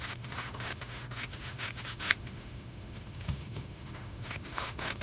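Scissors snipping through shiny brocade fabric, mixed with the rustle of the fabric being handled and laid down: a faint run of soft, irregular short snips and swishes.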